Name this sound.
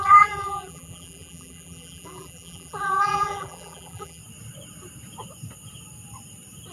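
cat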